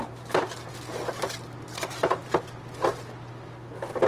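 A few short knocks and clatters as a coiled propane hose and other items are set onto an overhead cabinet shelf, the sharpest one about half a second in, over a steady low hum.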